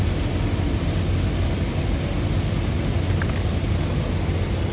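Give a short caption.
Distant drag-race car engines running in a steady low rumble.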